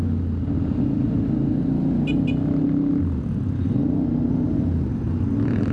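A CFMOTO 450SR's parallel-twin engine running at a steady road cruise, heard from the rider's seat, with a brief dip in engine note about three seconds in. Two short high beeps sound about two seconds in.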